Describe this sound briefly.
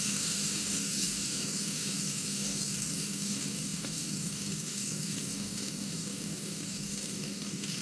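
Marinated quail deep-frying in a pot of hot oil.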